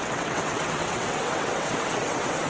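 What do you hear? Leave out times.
Heavy wind noise on the microphone of a moving motorcycle, with the motorbike's engine running underneath, its pitch rising several times as it accelerates.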